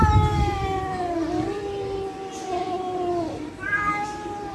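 Cat meowing in two long, drawn-out calls, each sliding slowly down in pitch; the first lasts about three and a half seconds and the second begins near the end. Begging meows of a hungry cat waiting to be fed.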